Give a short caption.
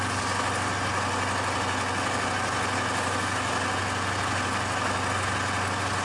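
KhTZ-17221 tractor's diesel engine running steadily.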